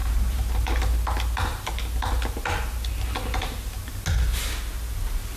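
Laptop keyboard typing: an uneven run of light key clicks as a search phrase is entered, with one louder click about four seconds in, over a steady low hum.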